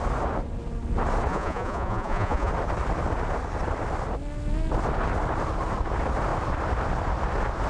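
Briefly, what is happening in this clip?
Heavy wind rushing over the microphone of a camera riding on a model aircraft in fast, low flight, with a faint motor hum underneath.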